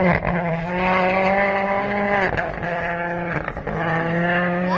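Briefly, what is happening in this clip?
Rally cars' engines revving hard as they pass on a tarmac special stage, the pitch climbing and dropping again and again with each gear change and lift.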